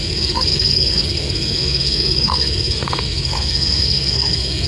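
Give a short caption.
Night chorus of insects.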